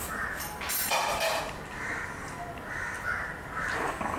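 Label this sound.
puppy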